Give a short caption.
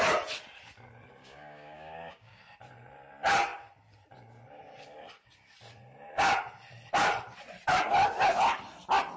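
A small dog barking in quick runs of sharp barks at a rooster it is facing off with.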